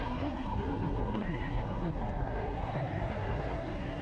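Mine-train roller coaster running at speed: a loud rumble of the cars on the track with wind rush on the microphone, and high wavering squeals gliding up and down over it.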